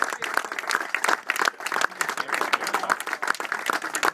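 Small crowd applauding: many hands clapping at once, dense and irregular.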